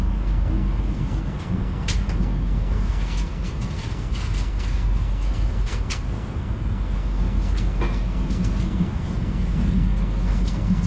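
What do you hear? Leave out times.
Running noise inside a Metronom double-deck regional train coach: a steady low rumble from the train moving along the track, swelling and easing slowly, with scattered faint clicks and rattles.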